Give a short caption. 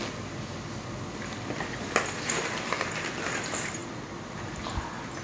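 Hollow plastic ball-pit balls clattering and rustling against each other in irregular bursts as a toddler shifts and rolls among them.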